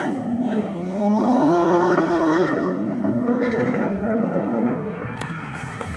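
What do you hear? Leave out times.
Drift car engine idling steadily.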